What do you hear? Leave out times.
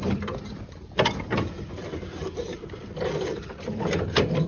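Trailer tongue jack being cranked to lower the coupler onto the truck's hitch ball.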